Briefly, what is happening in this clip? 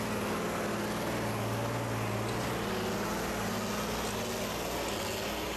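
Tatra 815 off-road truck's air-cooled diesel engine running hard under load as the truck climbs a steep dirt slope. The engine note holds fairly steady, dipping and coming back a few times.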